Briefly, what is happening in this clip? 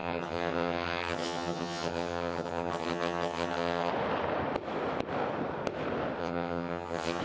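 Many fireworks and firecrackers going off all around at once: a continuous din of bangs and crackle.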